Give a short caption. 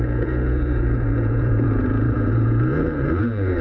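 Yamaha Blaster's two-stroke single-cylinder engine running under way at a steady pace.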